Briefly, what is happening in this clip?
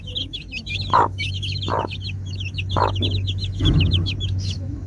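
A brood of young chicks peeping continuously in a dense, high-pitched chorus.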